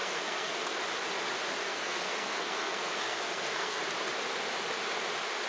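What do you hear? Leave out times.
Waterfall rushing steadily as water cascades down over rock ledges into a pool.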